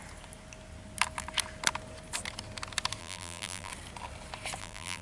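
Swimming pool water sloshing and dripping close by, heard as a run of sharp, irregular ticks and small splashes that start about a second in, over a steady low hum.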